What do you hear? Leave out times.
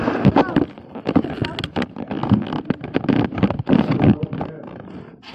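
Children's voices talking, too fast or muffled to make out.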